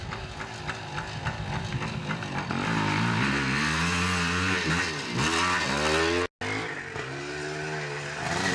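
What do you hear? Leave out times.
Vintage enduro motorcycles riding past, their engines revving up and dropping back again and again as the riders work the throttle and change gear.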